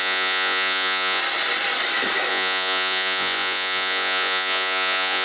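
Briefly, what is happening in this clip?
Steady, loud hissing rush of a steam-hauled train in motion, heard at an open carriage window, with no distinct rhythm.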